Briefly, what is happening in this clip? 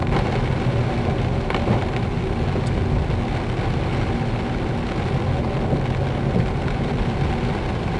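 A car driving on a wet road, heard from inside the cabin: a steady engine hum under tyre noise, with the odd raindrop tapping on the windscreen.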